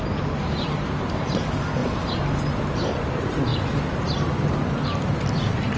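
A small bird chirping over and over: short, high, falling notes, a bit more than one a second, over a low steady hum.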